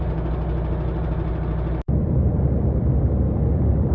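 Semi-truck engine idling steadily, heard from inside the cab; about two seconds in it cuts to the truck driving at motorway speed, a louder rumble of engine and road noise in the cab.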